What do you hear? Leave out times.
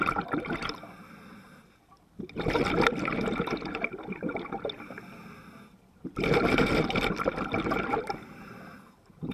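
Scuba regulator breathing underwater: about eight slow breaths, each exhalation a burst of bubbling that starts suddenly and fades away before a brief quiet inhale. The steady, deliberate rhythm is breathing used to control buoyancy.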